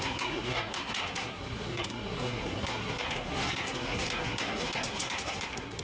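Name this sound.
wrench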